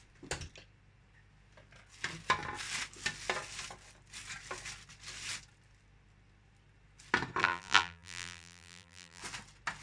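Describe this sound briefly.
Hard plastic parts of a tower fan and its base knocking, clicking and clattering as the fan is handled and its stand fitted: irregular separate knocks.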